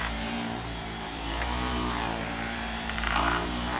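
Hand-held 5-inch orbital sander fitted with a polishing bonnet running steadily while it buffs an acrylic drum shell: a continuous motor hum with a whir that wavers as the pad is pressed and moved over the shell.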